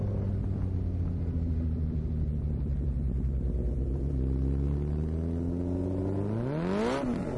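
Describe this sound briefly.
Suzuki Hayabusa's inline-four engine accelerating hard through the gears.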